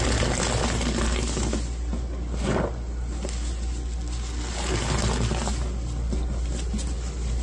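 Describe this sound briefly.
Wet, sudsy kitchen sponges soaked in baking soda and hot water being squeezed and kneaded by hand in a sink.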